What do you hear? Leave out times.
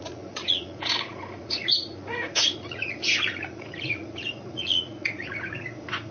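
Budgerigar chattering close up.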